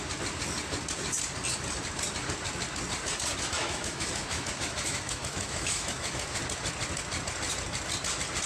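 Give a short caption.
Antique hit-and-miss gas engines running: a steady, rapid mechanical chuffing and clatter, with a few sharper clicks standing out now and then.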